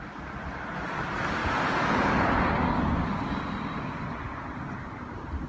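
A car passing by on the road: the tyre and road noise swells, peaks about halfway through and fades away, over a low background rumble.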